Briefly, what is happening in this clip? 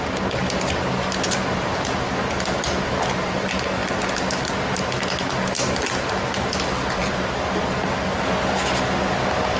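Irregular crackles and clicks of clear plastic protective film being peeled and handled on a new Samsung Galaxy Z Flip phone, with small taps of the handset and its cardboard box, over a faint steady hum.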